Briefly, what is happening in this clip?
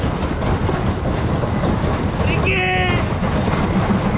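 Wooden roller coaster train rolling over its track, a steady rumble with clatter from the wheels.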